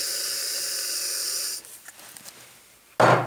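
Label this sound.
aerosol can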